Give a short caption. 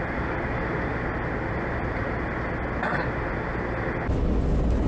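Steady road and engine noise inside the cab of a semi-truck cruising on a highway.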